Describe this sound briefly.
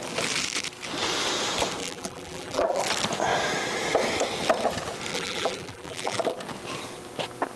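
Irregular clinks, knocks and scraping of metal parts being handled inside a Monarch lathe's cast-iron headstock gearbox, as a thin copper oil line is snaked in among the gears.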